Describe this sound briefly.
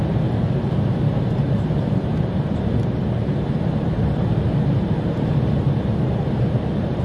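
Steady low rumble inside the cabin of an Embraer E-170, from its two GE CF34-8E5 turbofan engines running at low power, heard from a window seat beside the wing. There is no spool-up.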